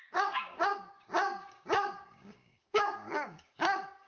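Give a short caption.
German shorthaired pointer 'singing'.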